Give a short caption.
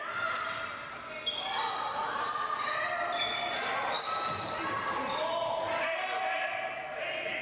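Basketball game in a large gym: the ball bouncing on the hardwood floor as it is dribbled, with players and spectators calling out throughout, echoing in the hall.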